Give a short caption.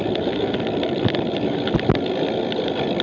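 Cyclocross bike ridden over rough ground: a steady rumble of tyres and drivetrain with frequent sharp rattles and clicks from the bike.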